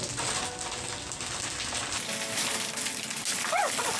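Glossy magazines and their plastic-wrapped covers being handled on a table: quiet rustling and light knocks, with a sharp click near the end and a brief squeak that rises and falls just after it.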